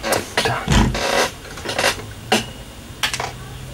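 A string of faint clicks and taps from small objects handled on a workbench as a tube of superglue is picked up, with a soft thump and a longer rustle about a second in.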